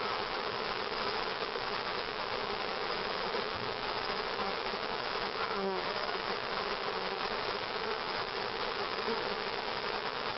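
Honeybees buzzing steadily around an open hive with its frames exposed, an even colony hum, with one short faint sound about five and a half seconds in.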